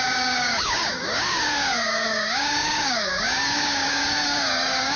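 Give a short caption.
GEPRC Cinelog 35 cinewhoop FPV drone's brushless motors and ducted propellers whining, the pitch rising and falling constantly with the throttle.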